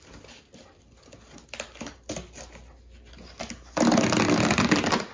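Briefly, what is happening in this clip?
Toy-box packaging of paper and cardboard being handled: light rustling and small clicks.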